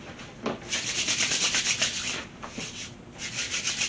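Hands being wiped on a cloth kitchen towel. There are quick, rhythmic rubbing strokes, about seven a second, in two bursts: one starting about a second in and a shorter one near the end.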